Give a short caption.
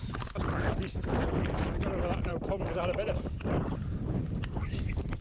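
Wind buffeting the microphone over the knocks and rattles of a mountain bike rolling down a rocky trail.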